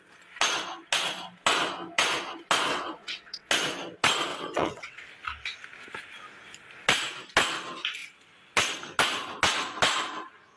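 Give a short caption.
Hammer blows on a steel window frame: sharp strikes, often two or three in quick succession, broken by short pauses.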